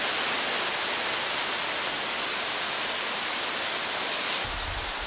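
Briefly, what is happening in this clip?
Waterfall pouring into a rock pool: a steady rush of falling water.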